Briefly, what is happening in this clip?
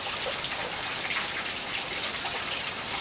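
Small garden fountain: a steady trickle and splash of falling water.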